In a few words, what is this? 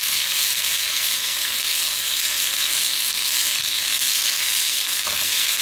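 frying meat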